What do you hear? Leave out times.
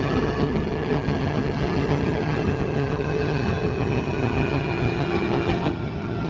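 Nankai 8300 series electric train running past at close range, its motor whine falling steadily in pitch as it slows, over the rumble of wheels on rail.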